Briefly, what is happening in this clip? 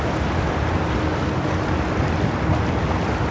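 Wind buffeting the microphone over the rush of water along a sailboat's hull under sail.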